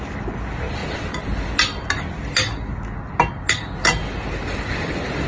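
Metal communion spoon clinking against the metal chalice: six sharp, ringing taps over about two and a half seconds, starting about one and a half seconds in. The first and third taps are the loudest.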